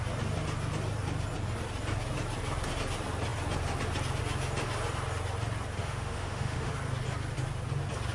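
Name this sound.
truck engine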